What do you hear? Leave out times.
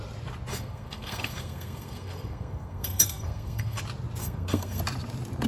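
Scattered light clicks and taps of a hand tool working on the high-pressure fuel pump's mounting bolts.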